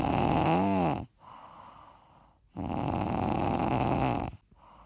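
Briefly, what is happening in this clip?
Sleeping kitten snoring with its mouth open.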